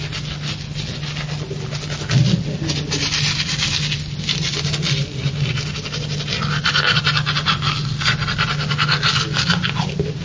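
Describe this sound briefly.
Toothbrush scrubbing teeth through toothpaste foam, in stretches of brisk, scratchy brushing with short lulls between them.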